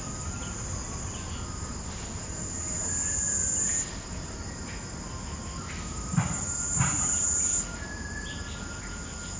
in the Park, Birds and insects
Zoom H2n MS+XY
Hualien County, Taiwan, August 2014